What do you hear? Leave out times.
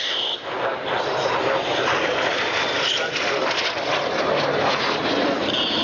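Aero L-39 Albatros jet trainers flying overhead: continuous jet engine noise with a high whine.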